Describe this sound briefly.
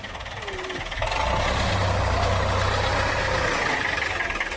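David Brown tractor's diesel engine running.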